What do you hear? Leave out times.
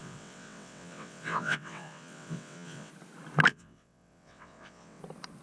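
Small sea waves sloshing and splashing against a camera held at the waterline, with irregular sharp splashes and a few brief moments where the sound goes dull and muffled.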